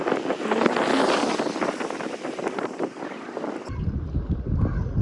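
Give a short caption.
Wind buffeting the microphone, a gusty low rumble.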